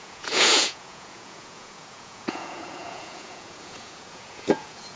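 A short sniff, then the metal housing of a Dynapac 600 revolving Christmas tree stand being handled on a wooden surface: a knock a couple of seconds in that rings briefly, and a sharper knock near the end.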